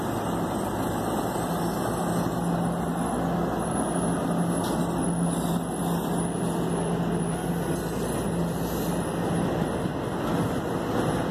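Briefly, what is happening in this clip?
NJ Transit bilevel passenger coaches rolling past along the platform: a steady rumble of wheels on rail.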